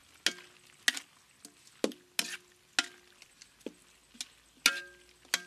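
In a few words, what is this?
wok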